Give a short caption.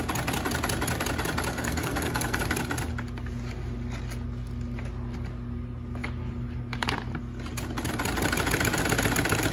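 Industrial sewing machine stitching sailcloth.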